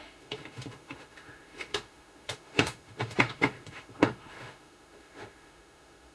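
Sharp plastic clicks and knocks as a D-cell battery is pulled out of its plastic holder and a fresh one snapped in, a quick irregular run with the loudest clicks near the middle.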